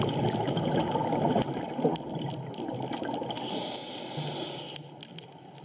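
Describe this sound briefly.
Scuba diver breathing through a regulator underwater.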